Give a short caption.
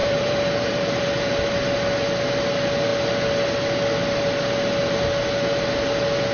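Dust-extraction vacuum running steadily, drawing air through a hose on a hand sanding block used on body filler, with a constant hum over a hiss.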